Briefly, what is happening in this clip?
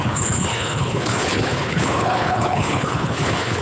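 Badminton rally: sharp racket strikes on the shuttlecock and players' footsteps on the court, several times over, echoing in a large sports hall.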